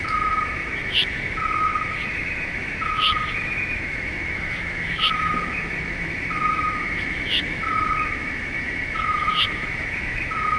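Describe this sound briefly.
Nature soundscape.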